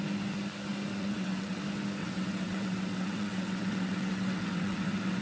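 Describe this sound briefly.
A steady low machine hum with no change in pitch or loudness.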